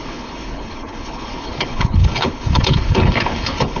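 Small plastic cup-holder trim covers on a Mercedes SL R230 centre console, pressed into place by hand. A run of light clicks and knocks starts about two seconds in.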